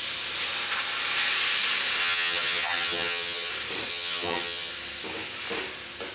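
Water poured into a kadhai of hot fried masala paste, hissing as it hits the oil; the hiss swells about one and a half seconds in and dies away. A metal spatula then stirs the gravy with short scrapes against the pan near the end.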